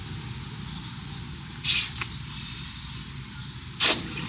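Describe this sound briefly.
Charcoal forge with its air blower running, a steady rush of air over a low hum, while a bolo blade is heated in the coals. A few sharp metal knocks and clinks sound over it.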